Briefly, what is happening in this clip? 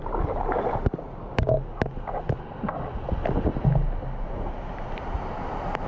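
Water sloshing and splashing close to the microphone, with many small irregular clicks and knocks, as a person moves about in a shallow waterfall pool.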